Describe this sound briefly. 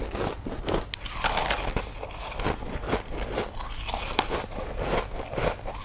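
Soft freezer frost ice being bitten and chewed, a dense run of crisp crunches and crackles, bite after bite.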